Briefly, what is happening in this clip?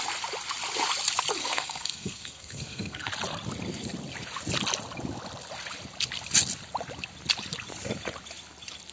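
Water splashing and sloshing as a wet cast net is hauled in through shallow water.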